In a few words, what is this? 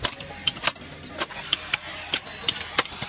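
hammer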